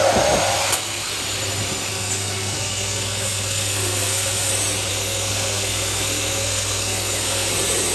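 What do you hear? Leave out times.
Single-head aluminium-cutting mitre saw, 355 mm blade on a 220 V induction motor, running with a steady hum.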